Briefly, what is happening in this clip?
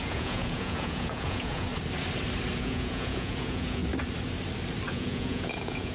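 Hot oil sizzling steadily in a nonstick pan as pieces of food fry, with scattered light clicks of a plastic spatula against the pan.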